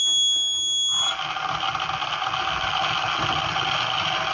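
Piezo alarm buzzer on an Arduino robot car sounding a steady high beep that cuts off about a second in. The car's small DC geared wheel motors then run with a steady whirring.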